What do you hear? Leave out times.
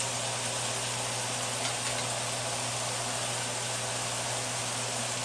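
Eel pieces frying in a cast-iron skillet, a steady sizzle over a steady low hum.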